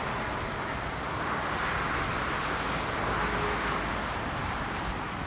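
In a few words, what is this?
road traffic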